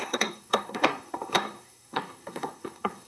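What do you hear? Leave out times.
Light metallic clicks and clinks as a multi-tooth spanner wrench is handled and fitted onto the collet nut of an ER collet chuck held in a bench tightening fixture.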